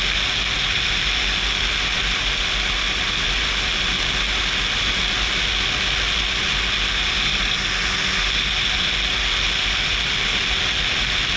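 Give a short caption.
Flex-wing microlight trike in level flight: its engine and pusher propeller running steadily at cruise, mixed with a constant rush of wind across the open cockpit.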